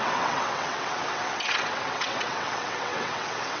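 Steady background hiss, with a couple of short scraping clicks a little before halfway as hands pry at the plastic housing of a car's air-conditioning evaporator box to free it.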